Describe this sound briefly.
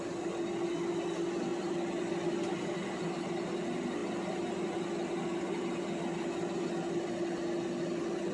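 Ford police SUV idling: a steady, unchanging mechanical hum with a constant low tone.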